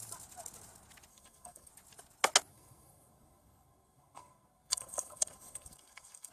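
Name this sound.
ratchet wrench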